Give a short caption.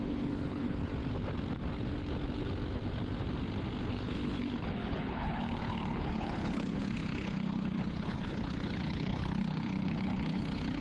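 Onboard sound of a Briggs & Stratton LO206 single-cylinder four-stroke kart engine racing, its pitch rising and falling slowly with the throttle through the corners. The engine of another kart running close ahead is mixed in.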